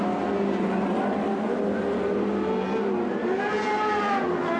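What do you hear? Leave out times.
A field of Lightning Sprint mini sprintcars racing on a dirt oval, their engines running hard. The engine pitch keeps rising and falling as the cars go through the turns and down the straights.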